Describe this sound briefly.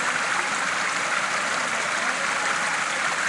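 Shallow stream water rushing and splashing over a rock ledge, a steady, unbroken rush.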